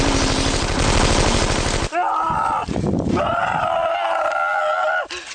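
Rapid machine-gun fire that stops a little over one and a half seconds in. A man's long, drawn-out cry of about three seconds follows, then the machine-gun fire starts again near the end.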